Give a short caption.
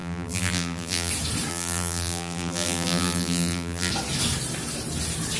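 Cats eating a wet and dry food mix from bowls: close, wet chewing and smacking with irregular small clicks.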